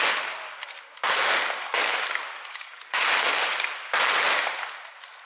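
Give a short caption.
Gunfire: about twenty single shots at irregular intervals, each a sharp crack with a short echo.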